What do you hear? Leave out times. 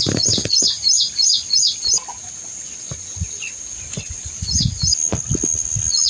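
Outdoor rural ambience: a steady high-pitched insect drone throughout, with a bird calling in short rapid series of chirps now and then. Low bumps, rustles and a few sharp clicks come from the camera being moved and leaves being handled.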